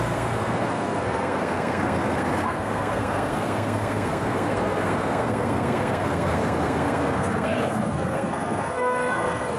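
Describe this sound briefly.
Busy city street traffic.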